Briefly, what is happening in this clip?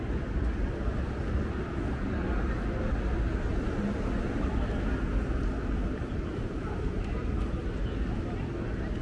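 Steady urban street ambience: a constant low rumble with indistinct voices mixed in.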